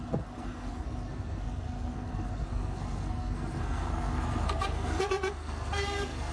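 Steady engine and tyre-on-wet-road drone heard inside a truck cab, with a vehicle horn sounding in two blasts, about four and a half seconds in and again about a second later.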